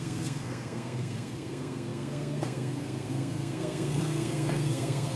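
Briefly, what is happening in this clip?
A steady low engine rumble, like a motor vehicle running nearby, slowly getting louder. A few faint taps of sneakers stepping on a tiled floor.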